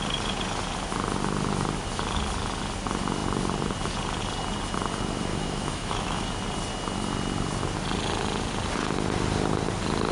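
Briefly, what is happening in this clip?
Ragdoll cat purring while her face is stroked.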